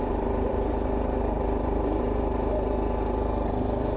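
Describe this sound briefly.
Engine aboard a small fishing boat running with a steady, even drone.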